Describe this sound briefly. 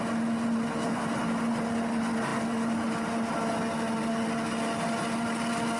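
Claas Jaguar 870 forage harvester running steadily while chopping maize, with a tractor and forage wagon alongside: an even machine hum with a strong constant tone.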